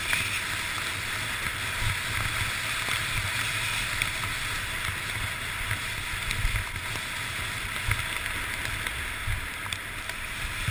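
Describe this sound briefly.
Continuous rushing hiss of skis or a snowboard sliding fast through powder snow, with low rumbles and a few sharp thumps.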